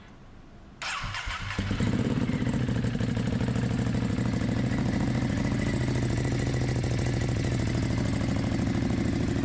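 Ducati Hypermotard SP's L-twin engine, fitted with an Austin Racing exhaust, cranked over on the electric starter about a second in. It catches within a second and runs loud and steady at idle, then is switched off shortly before the end.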